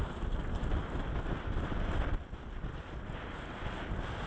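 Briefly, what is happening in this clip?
Wind buffeting the microphone of a camera riding down a dirt downhill mountain-bike trail at speed, over the continuous rumble and rattle of the Giant Glory downhill bike's tyres and frame on rough ground.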